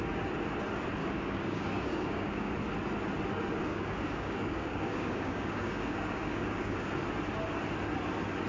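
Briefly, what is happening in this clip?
Loud, steady drone of machinery in an underground hydroelectric powerhouse, with a low hum running through it unchanged.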